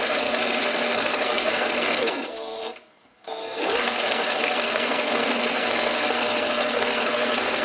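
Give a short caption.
Singer Advance sewing machine stitching a straight seam at a steady speed.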